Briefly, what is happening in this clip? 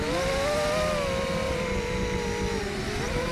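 Whine of a mini FPV quadcopter's RCX 1806 brushless motors spinning 5040 three-blade props, heard from the onboard camera.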